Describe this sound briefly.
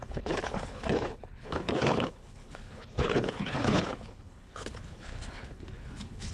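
Four bursts of cardboard rustling and scraping as a box of scavenged items is handled and loaded into the back of an SUV, over a faint steady hum.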